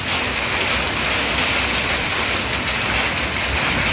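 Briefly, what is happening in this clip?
Heavy rain pouring down steadily in a windstorm, an even hiss of rain with wind rumbling and gusting underneath.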